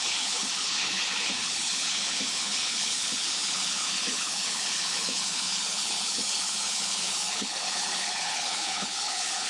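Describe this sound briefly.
GWR 6100-class 2-6-2 tank engine 6106 running into a station with its train, steam hissing steadily, with small regular knocks and a faint whine falling slowly in pitch.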